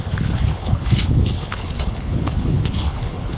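Footsteps on a leaf-strewn woodland path, with wind rumbling on the microphone of a handheld camera. A few short sharp clicks sound through it.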